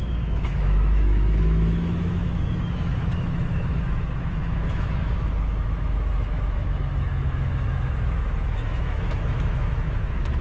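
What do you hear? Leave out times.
Cummins ISX diesel engine of a 2008 Kenworth W900L heard from inside the cab, pulling away at low speed.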